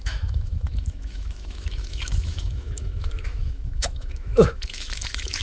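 Water spurting and trickling from a thin irrigation hose into a muddy hollow, starting about four and a half seconds in, with small handling clicks before it. Just before the water starts there is one short, loud sound that slides down in pitch.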